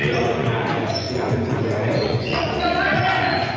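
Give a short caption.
Live basketball game sound in a gym: a ball bouncing on the hardwood court under the indistinct voices of players calling out, in a reverberant hall.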